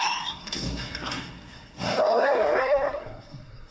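A German Shepherd's excited yips and whines, with a sudden metallic clatter at the start from the welded-mesh kennel gate, and a louder stretch of the dog's noise about halfway through.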